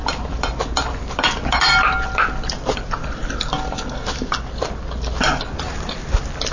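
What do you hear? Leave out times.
Close-up eating sounds: chewing and crunching mouthfuls, with spoons and chopsticks scraping and clicking against ceramic bowls.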